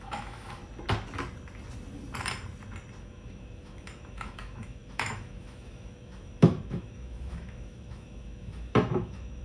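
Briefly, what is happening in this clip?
Glass spice jars with metal lids being set down one at a time on a clear acrylic tiered spice rack: a string of light clinks and knocks, about a dozen, spread out with short pauses between.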